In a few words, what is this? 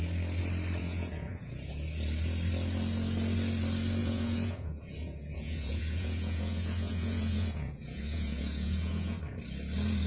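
motorcycle engine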